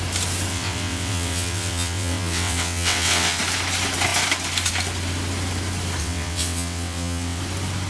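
Sumitomo SH200 excavator's diesel engine running at a steady drone, with chunks of broken asphalt clattering and crashing into the dump truck's bed as the bucket unloads, loudest about three to five seconds in.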